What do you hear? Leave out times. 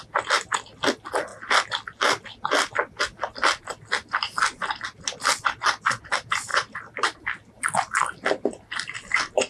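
A person chewing mouthfuls of rice mixed with shrimp curry and stink beans (petai) close to the microphone.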